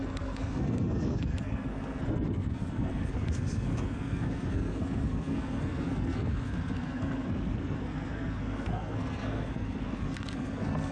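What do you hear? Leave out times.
Open safari game-drive vehicle driving off-road through bush, its engine running steadily under a haze of wind and rolling noise, with scattered clicks and knocks.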